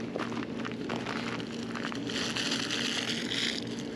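Paper pastry bag crinkling in hand, with scattered clicks over a steady low hum. A smooth hiss lasting about a second and a half starts abruptly after the midpoint and cuts off near the end.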